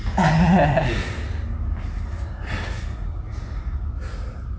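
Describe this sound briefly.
A man breathing hard to catch his breath mid-workout, winded from push-ups.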